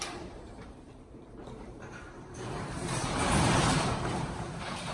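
A sharp click at the start, then a corrugated steel roll-up storage unit door rattles as it is rolled up, loudest about three to four seconds in.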